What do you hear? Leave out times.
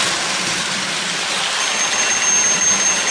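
Lionel O gauge toy electric train running on tinplate track, a steady whirring rattle that swells as the locomotive passes, with an electric crossing warning bell ringing.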